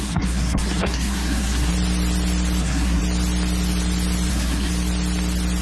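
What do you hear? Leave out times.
Steady electrical hum and hiss from an old newsreel soundtrack.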